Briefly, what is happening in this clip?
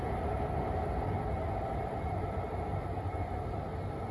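Steady rumble of a train at a station platform, slowly fading away.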